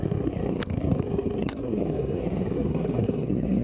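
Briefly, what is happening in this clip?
Clone kart's single-cylinder four-stroke engine running hard under racing load, heard from onboard the kart, its pitch rising and falling in long slow sweeps as the driver works the throttle.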